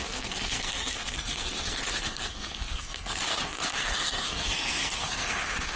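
Fertilizer granules and rock salt pouring from a plastic bag onto loose soil: a steady rustling patter, with one louder brief rustle about halfway through.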